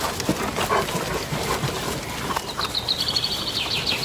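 Zwartbles lambs grazing, with faint soft clicks of grass being torn and chewed. A high, rapid trill comes in a little over halfway through.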